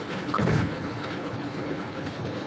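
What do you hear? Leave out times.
A bowling ball delivered onto a wooden lane.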